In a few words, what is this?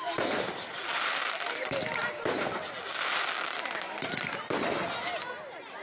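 fireworks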